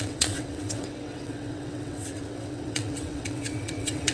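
Metal knife blade clicking and scraping against a steel plate as it cuts through a soft, set chickpea mixture: a few sharp clicks in the first half-second, a pause, then more clicks from about three seconds in. A steady low hum runs underneath.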